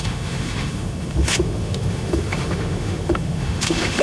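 Bare feet being lowered into a shallow spring pool: faint sloshing with a few small splashes, one about one and a half seconds in and several close together near the end.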